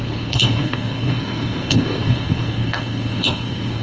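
A few faint, sharp computer clicks, spaced about a second apart, over near silence. They come from clicking through a right-click menu to paste a copied group of images.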